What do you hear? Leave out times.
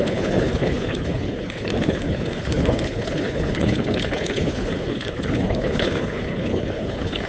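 Wind buffeting the microphone of a camera mounted on a moving mountain bike, mixed with the bike's tyres rolling over a dirt singletrack and small clicks and rattles from the bike.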